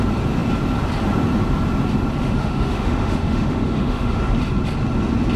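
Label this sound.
glider airflow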